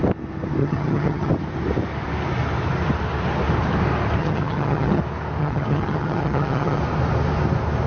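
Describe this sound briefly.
Road and traffic noise heard from the open bed of a moving pickup truck, with wind rushing past the microphone and a vehicle engine running steadily underneath.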